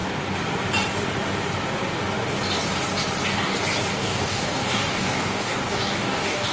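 Spiced water boiling hard in an aluminium pot: a steady bubbling hiss with a few small pops.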